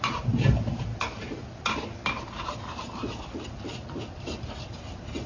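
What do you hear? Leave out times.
Metal ladle clacking and scraping against a wok at irregular intervals while a large egg omelette fries in oil with a steady sizzle.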